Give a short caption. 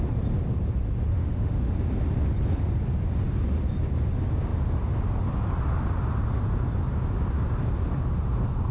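Steady rumble of road and wind noise from a car driving on a motorway.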